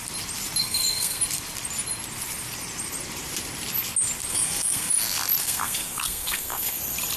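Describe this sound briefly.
Nature ambience.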